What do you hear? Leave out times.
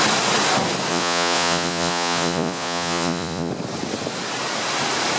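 Wind rushing over the microphone, mixed with the wash of open-sea waves; a steady noise that swells and eases slowly.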